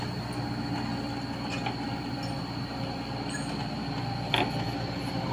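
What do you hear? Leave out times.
Komatsu PC75UU mini excavator travelling on its crawler tracks: a steady engine hum with the tracks clanking and squeaking as they roll. A few sharp clanks stand out.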